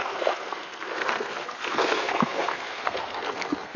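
Fast river water rushing steadily over a shallow run, with a spinning reel being cranked to reel in a hooked grayling and a few faint clicks.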